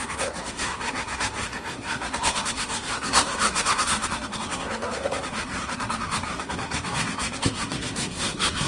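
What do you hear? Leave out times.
Stiff bristle flat brush scrubbing acrylic paint across a canvas: a steady scratchy rubbing made of many quick short strokes.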